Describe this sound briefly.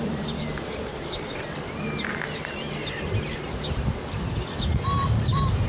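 Outdoor ambience of birds chirping in short, scattered calls, over a steady low rumble.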